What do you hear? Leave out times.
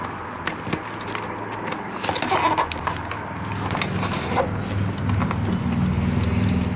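Hands feeding a wiring cable down behind a motorcycle's plastic fairing and airbox, making scattered light clicks, taps and rubbing on the plastic.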